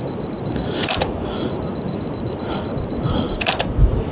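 Camera shutter firing twice, about two and a half seconds apart, as an intervalometer takes time-lapse frames. A faint high beeping tone sounds between the shots.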